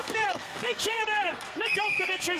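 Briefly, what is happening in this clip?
Hockey broadcast commentary over rink sound, with sharp clacks of sticks and puck.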